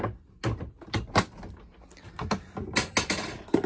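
A red plastic Milwaukee drawer tool box being handled and a drawer pulled open: a series of sharp clacks and knocks, about eight in all, as it slides and its contents rattle.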